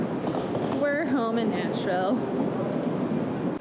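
Steady hum of a large airport terminal hall, with faint voices in the background.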